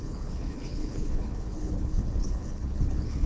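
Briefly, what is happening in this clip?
Small birds chirping, many short high calls scattered throughout, over a low steady rumble.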